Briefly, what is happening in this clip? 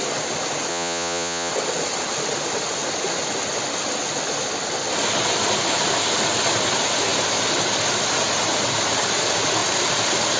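Small jungle waterfall splashing over rocks into a pool: a steady rushing of water.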